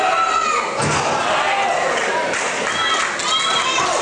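A wrestler hitting the ring canvas with a heavy thud about a second in, amid crowd shouting and high-pitched yells.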